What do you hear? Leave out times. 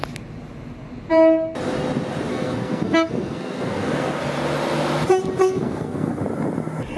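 A string of British passenger trains sounding their horns in quick succession, about eight short blasts, several of them stepping from a high note to a low one. Between the blasts comes the steady rush and rumble of trains running through, with abrupt changes as one clip gives way to the next.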